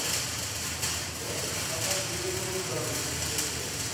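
Gas-shielded (MIG) arc welder crackling and hissing steadily while a bead is laid, with faint voices behind it.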